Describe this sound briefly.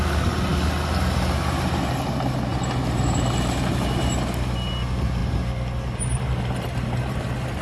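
Diesel engines of a loaded dump truck and a small Komatsu crawler bulldozer running with a steady low drone.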